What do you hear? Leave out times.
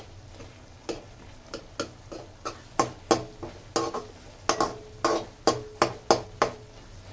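Slotted metal spatula scraping and knocking against a metal kadai while peas and chopped tomatoes are stirred.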